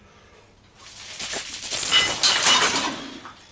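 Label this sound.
chains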